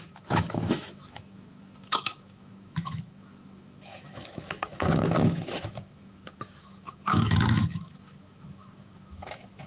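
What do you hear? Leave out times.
Hands handling clear plastic tubs of rolled crispy Thai crepes (khanom bueang): a series of sharp clicks and knocks from the plastic tubs and lids, with scrapes and crackles as the crisp rolls are moved.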